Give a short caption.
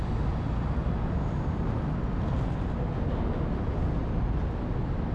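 Busy city street ambience: a steady low rumble of traffic, with people's voices in the background.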